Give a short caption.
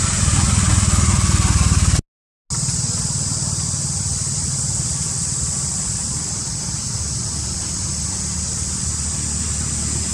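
Steady outdoor background noise.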